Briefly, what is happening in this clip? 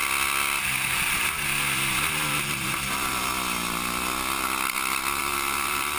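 Yamaha WR250F single-cylinder four-stroke engine driving a go-kart, heard on board. Its revs climb and fall again and again as the kart laps the track.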